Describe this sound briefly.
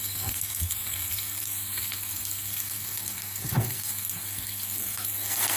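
Artichokes sizzling face-down in a little hot oil in a non-stick frying pan: a steady hiss of frying, with a few short knocks.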